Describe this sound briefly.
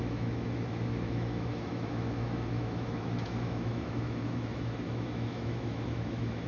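Steady low hum of refrigeration machinery, the kind that runs under a rolled-ice-cream cold plate. A few short clicks and scrapes of a metal spatula on the steel plate cut through it.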